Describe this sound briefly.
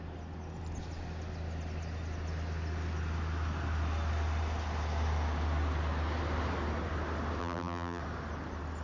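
Road traffic passing close by: cars going past in swells.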